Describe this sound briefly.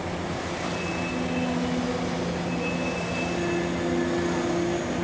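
Passenger train rolling slowly along a station platform, heard from an open car window: a steady rumble and hum.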